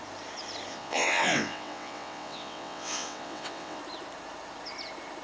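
A man coughs once, a short harsh burst about half a second in that trails off into a falling voiced tone.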